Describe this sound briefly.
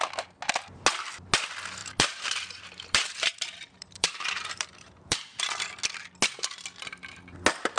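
Hammer repeatedly smashing hard plastic toy kitchen appliances on pavement: a long run of sharp cracks, bangs and clattering plastic fragments.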